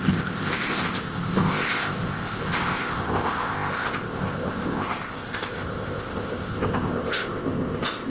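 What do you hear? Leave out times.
Skateboard wheels rolling on concrete, a steady rough rumble broken by sharp clacks and knocks of the board.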